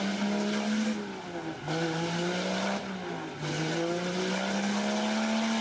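Nissan Patrol's engine revving hard as the 4x4 churns through deep mud. The revs climb, fall back sharply twice, then hold high and steady.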